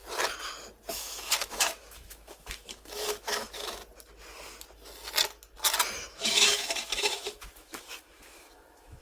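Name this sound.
wood scraping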